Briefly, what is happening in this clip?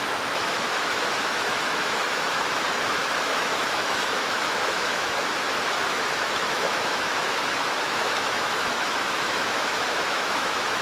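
A rocky stream flowing over stones: a steady, even rush of water.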